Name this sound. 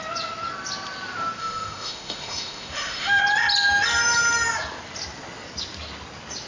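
rooster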